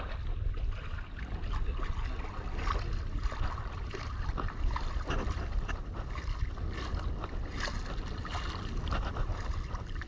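Shallow seawater sloshing and splashing against a camera held at the surface, with scattered small splashes over a steady low rumble.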